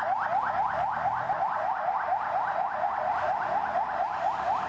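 Ambulance siren in a fast yelp: a rising wail repeated about four to five times a second, which cuts off suddenly near the end.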